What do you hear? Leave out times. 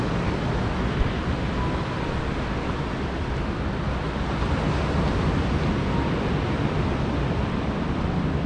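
Steady outdoor rush of wind and ocean surf, with wind buffeting the microphone in the low end.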